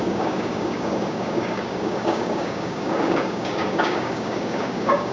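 Steady hiss of hot water in a canning pot as a glass jar is lifted out with jar tongs, with a few faint clinks of metal tongs on glass.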